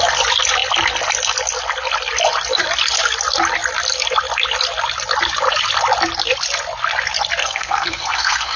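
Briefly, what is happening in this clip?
Water trickling from a bamboo pipe and splashing into a shallow stone-lined pond: a steady splashing with frequent small drips.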